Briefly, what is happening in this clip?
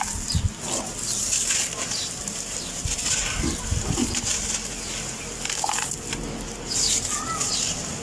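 Handfuls of soft, dusty red dirt crumbling and dropping into a basin of water, with irregular splashes, sloshing and gritty crackles as the hands break up the clumps.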